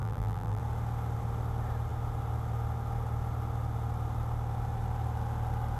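A single-engine Cessna's piston engine and propeller running at a steady cruise, heard as a loud, unchanging drone inside the cockpit.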